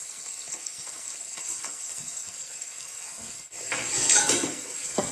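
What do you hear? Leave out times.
Cubed turnips sizzling in hot oil in an aluminium frying pan, a steady hiss, with a few sharp clinks of a metal spatula against the pan.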